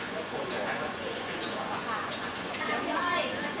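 Speech in a busy indoor food court: talking throughout, with a few light clicks that sound like cutlery on dishes.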